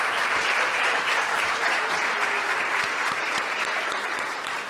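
Audience applauding, thinning out to a few scattered single claps near the end.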